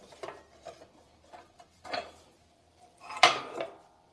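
Metal parts being worked inside a tractor transmission case: a few light metallic clicks and knocks, then a louder clank about three and a half seconds in that rings briefly.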